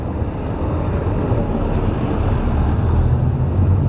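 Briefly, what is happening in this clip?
Steady low engine rumble and road noise of a vehicle driving through street traffic.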